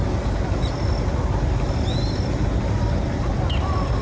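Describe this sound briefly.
Riverside ambience under a steady low rumble.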